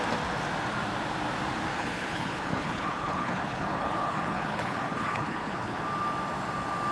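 Steady city traffic noise, an even hum with no single vehicle standing out. A faint steady high tone joins about two and a half seconds in.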